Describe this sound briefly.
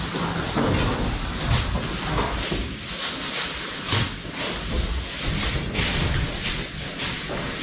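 Holstein heifers mooing several times, in short calls, over scattered rustling and knocking of straw and pen gear.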